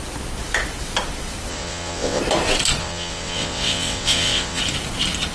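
Small hard clicks and taps of a die-cast toy car and tools being handled on a cutting mat, a few sharp ones between about a half and two and a half seconds in, then soft light ticking as the car is pushed along the mat on its wheels.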